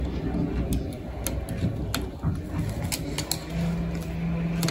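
Scattered light clicks and ticks of needle-nose pliers working thermostat wires into the push-in terminals of a Honeywell 9000 wallplate. A low steady hum starts about three-quarters of the way through.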